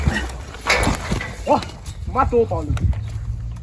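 A few short wordless vocal cries or groans, with scattered sharp knocks and scuffling at the start and about a second in.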